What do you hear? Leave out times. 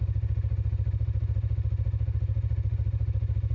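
Yamaha MT-03's 321cc parallel-twin engine idling steadily, heard close to its stock muffler.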